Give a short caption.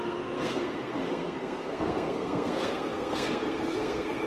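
London Underground 1996 Tube Stock train pulling out, its traction motors whining up in pitch over loud wheel and rail noise with a few sharp clicks.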